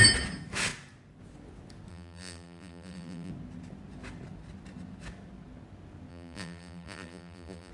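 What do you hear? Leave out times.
Small sugarcraft modelling tools being handled and set down on a work table.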